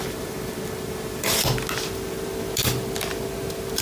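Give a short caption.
Kitchen knife cutting the woody stem of a lemon cutting at an angle: a scattering of short, sharp, irregular clicks and snaps. A faint steady hum runs underneath.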